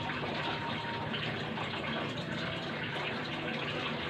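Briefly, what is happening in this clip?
Steady rushing background noise with a faint low hum, unchanging throughout, with a few light scattered clicks.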